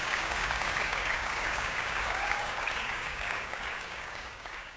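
Audience applauding, a dense even clapping that holds steady and then fades away over the last second or two.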